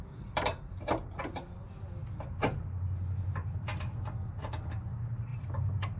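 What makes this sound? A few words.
metal hardware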